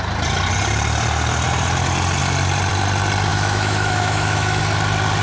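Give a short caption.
Swaraj 855 FE tractor's three-cylinder diesel engine working hard under load, pulling a heavy trailer.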